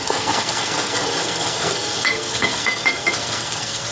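Bubbling butter and brown-sugar caramel sizzling in a stainless saucepan as cold cream is poured in, with a spatula stirring and scraping through it. A few short clinks come about halfway through.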